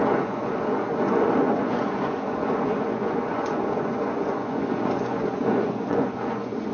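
Gas welding torch at work: a steady hiss with faint scattered crackles and a low hum underneath.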